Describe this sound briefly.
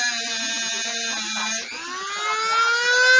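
Corded rotary tool with a cut-off wheel working on a steel bracket, its motor whining at a steady, lower pitch under load.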